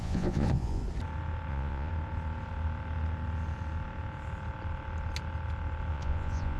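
A steady motor hum over a low rumble, holding several even tones, that sets in about half a second in; a single sharp click about five seconds in.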